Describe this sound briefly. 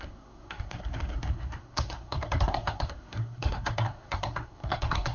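Typing on a computer keyboard: runs of quick keystrokes separated by short pauses.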